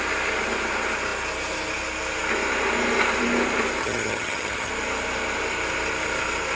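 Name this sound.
wood lathe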